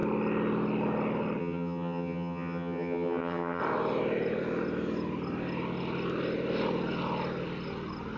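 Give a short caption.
Grumman Ag Cat crop duster with a Super 600 engine and geared three-bladed propeller running steadily as it sprays a field, its pitch bending slowly as it passes.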